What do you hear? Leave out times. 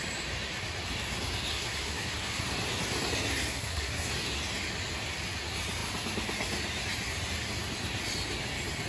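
A loaded freight train of hopper cars rolling steadily past at close range, a continuous heavy rumble with the wheels clicking over the track now and then.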